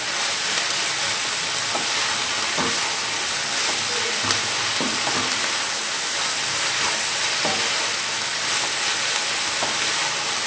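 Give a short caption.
Shredded cabbage sizzling steadily in a kadai over a high gas flame, frying off its moisture, while a wooden spatula stirs it with a few light scrapes and taps against the pan.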